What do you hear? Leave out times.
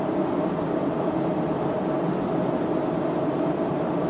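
Elgar SW3500A AC power source running: a steady whir of cooling fans with a hum of several steady tones.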